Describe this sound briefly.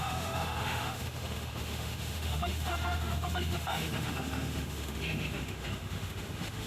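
Engine of a loaded light truck heard from inside the cab, droning low while it drives.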